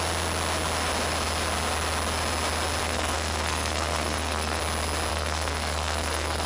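Steady low drone of a Cessna trainer's piston engine and propeller in flight, heard inside the cabin.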